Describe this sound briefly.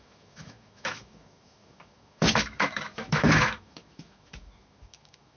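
Dried pinto beans poured into empty plastic five-gallon buckets.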